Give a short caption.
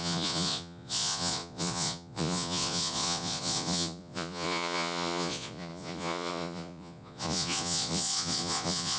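Hand sanding block rubbing back and forth on a black-painted wooden shelf frame, in runs of quick strokes broken by short pauses, wearing through the paint to distress it.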